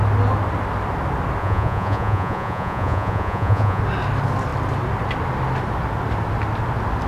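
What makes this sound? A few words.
ambience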